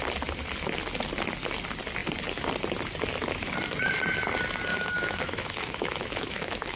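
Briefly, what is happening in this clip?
Steady rainfall, a dense hiss of countless drops landing on a surface.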